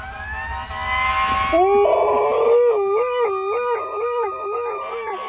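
A dog howling along with a passing emergency vehicle's siren. The siren's wail rises over the first two seconds and then slowly falls. From about two seconds in the dog joins with a loud, wavering howl that stops just before the end.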